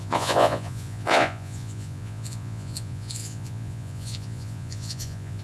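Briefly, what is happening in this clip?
Hands handling a cardboard box, plastic packaging and a small plastic quadcopter drone: scattered clicks, taps and short rustles.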